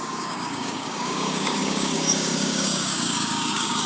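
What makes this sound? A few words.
engine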